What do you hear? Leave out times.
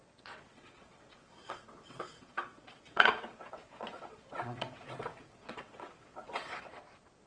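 Cardboard box being handled: scattered knocks, taps and short scraping rustles of cardboard.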